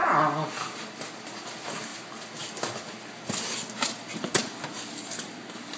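A beagle's cry falling steeply in pitch at the start, then scattered light clicks and taps of claws on a tile floor.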